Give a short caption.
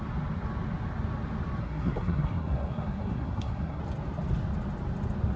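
Steady engine and road noise inside the cabin of a 2003 Chevrolet Suburban cruising at highway speed, the engine holding an even rpm.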